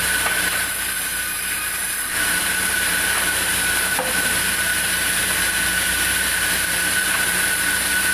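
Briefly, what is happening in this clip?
Large vertical band saw running with a steady high whine while it rips through a wooden board.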